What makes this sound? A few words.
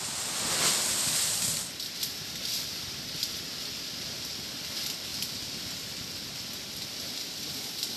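ambient noise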